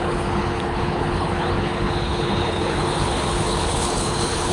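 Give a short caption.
Esky Honey Bee King 4 electric RC helicopter in flight: a high motor and rotor whine that wavers up and down in pitch over a low steady hum, getting louder as it comes closer.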